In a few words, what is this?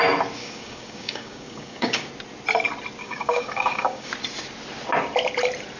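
pouring liquid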